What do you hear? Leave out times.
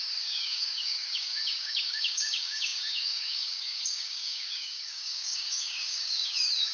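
A steady, high-pitched insect drone with songbirds calling over it: short repeated sweeping notes and two quick trills.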